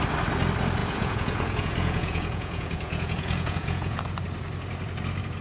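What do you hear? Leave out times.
Heavy truck loaded with firewood pulling away slowly, its engine running steadily and fading gradually as it drives off, with a few scattered light clicks.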